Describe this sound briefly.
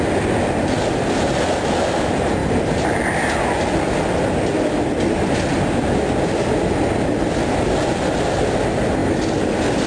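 Freight train of enclosed autorack cars rolling steadily past: the continuous noise of steel wheels running on the rails.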